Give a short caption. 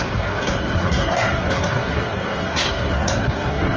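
A steady mechanical hum, like a running fan, with a handful of sharp metallic clinks from steel feeding bowls and a stainless-steel dog cage as puppies are fed.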